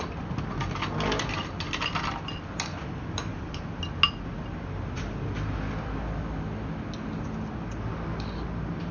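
Metal spoon and fork scraping and clinking against a ceramic bowl while scooping rice, a run of sharp clinks in the first half with the loudest about four seconds in, then quieter.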